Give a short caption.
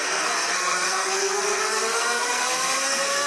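Zero electric motorcycle's permanent-magnet motor and drivetrain whining on a chassis dynamometer, over a steady hiss. The pitch rises slowly and steadily as the bike is eased up through its speed range with a load on the rear tyre.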